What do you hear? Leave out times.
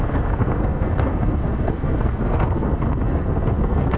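Wind buffeting the microphone, mixed with road noise, from a car in motion: a loud, steady rushing.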